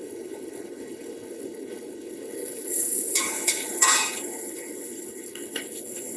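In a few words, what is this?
wok and spatula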